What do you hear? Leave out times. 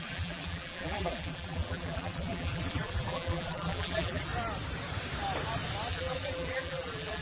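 Crowd chatter over a steady, loud engine roar with a high-pitched whine, from cars staged at a drag strip's start line.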